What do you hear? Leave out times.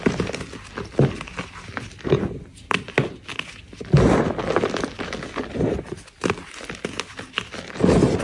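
Blocks of gym chalk crushed and crumbled between bare hands: irregular crunches and crumbling, with many short sharp cracks as chunks break apart.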